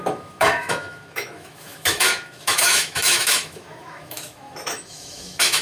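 Metal pot lids, trays and utensils clattering on a kitchen counter: a string of irregular sharp clanks and knocks, loudest right at the start.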